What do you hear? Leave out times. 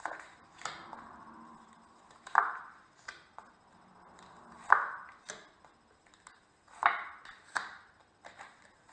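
Oracle cards being dealt one at a time onto a tabletop.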